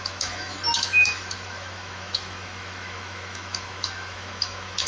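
Computer keyboard keys clicking as text is typed: irregular single keystrokes, several close together in the first second and a half, then sparser, over a faint steady low hum.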